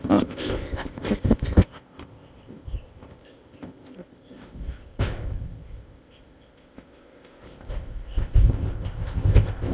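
An old refrigerator being tipped and heaved into a steel wire-mesh cage trailer, with metal clattering, scraping and banging, loudest in the last few seconds. A single knock comes about four and a half seconds in.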